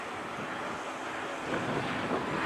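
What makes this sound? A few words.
jet engine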